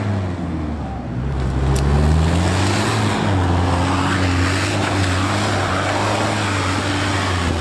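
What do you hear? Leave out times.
Off-road 4x4 engine running hard at a steady pitch.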